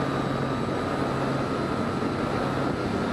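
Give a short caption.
Phoenix 2000 RC glider's electric motor and propeller running steadily in flight, heard through the onboard camera: a steady whine that wavers slightly in pitch, over a constant rush of air.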